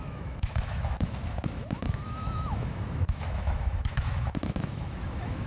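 Aerial fireworks shells bursting overhead: an irregular run of sharp bangs, some coming in quick pairs, over a low rumble.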